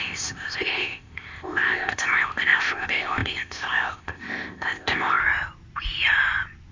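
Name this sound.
whispering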